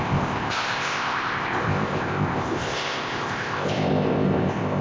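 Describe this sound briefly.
Ice hockey rink during play: a steady loud noise of the arena.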